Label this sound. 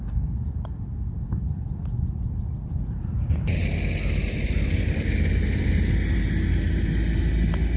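ambient noise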